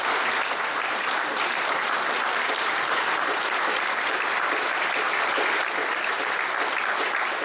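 An audience of a few hundred clapping and cheering in a large hall, a standing ovation that keeps a steady level throughout.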